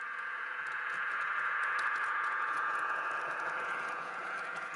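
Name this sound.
model train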